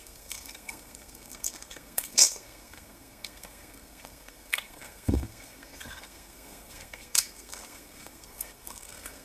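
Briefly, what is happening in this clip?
Chewing and biting of puri with mutton curry eaten by hand: wet mouth sounds under scattered sharp smacks and clicks.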